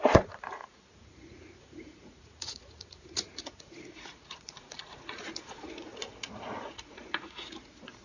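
Handling noise from a thick hardback altered book being picked up off a table and held up: a sharp knock about half a second in, then scattered light taps, clicks and paper rustles.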